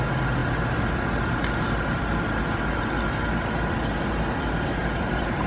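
Steady low hum inside a parked car's cabin, with faint thin clicks and clinks now and then, mostly in the second half.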